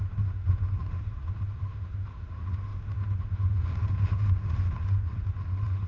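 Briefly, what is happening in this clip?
Harley-Davidson FLHT's V-twin engine running under way on the road, with wind rush.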